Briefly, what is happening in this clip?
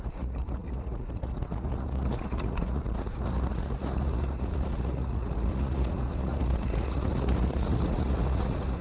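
Wind buffeting the microphone of a handlebar-mounted camera on a cyclocross bike being ridden hard, with the bike rattling and knocking over rough ground.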